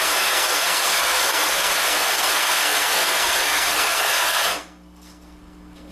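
Sharpening stone being lapped flat on plate glass with loose silicon carbide grit: a steady, loud gritty grinding as it is rubbed round in semicircles, stopping suddenly about four and a half seconds in.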